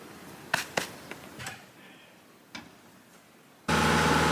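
A few light, sharp knocks over near-quiet. About four seconds in, a Bobcat T180 compact track loader's diesel engine comes in, running steadily and much louder.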